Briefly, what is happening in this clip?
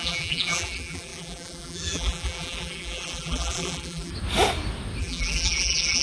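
Outdoor ambience: a bird singing short phrases of rapid chirps several times over a low rumble of wind.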